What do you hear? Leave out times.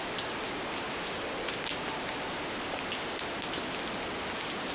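Still, quiet ambience of a deep-snow yard: a steady faint hiss, broken by a few short, sharp clicks.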